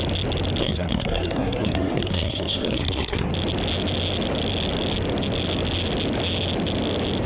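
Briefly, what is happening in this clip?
Steady low drone of a moving road vehicle, with an insect chorus shrilling in a high steady band over it.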